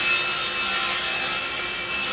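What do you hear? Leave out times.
Table saw cutting a sheet of half-inch plywood.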